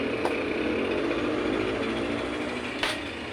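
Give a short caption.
Hand staple gun firing staples through a motorcycle seat cover into the plastic seat base.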